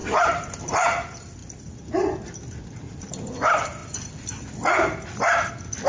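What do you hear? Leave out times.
Excited play barking: a dog barks repeatedly in short bursts of two or three barks.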